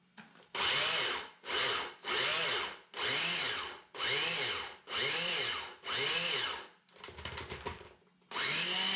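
Countertop blender pulsed about eight times to chop celery and jalapeños, each short burst of the motor whirring up in pitch and winding back down. There is a brief, quieter rattle before the last, longer pulse.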